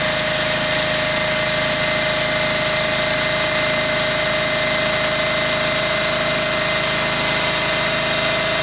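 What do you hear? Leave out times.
A compressor running loudly and steadily.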